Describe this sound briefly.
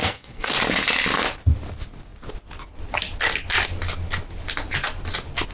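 A deck of tarot cards being shuffled by hand.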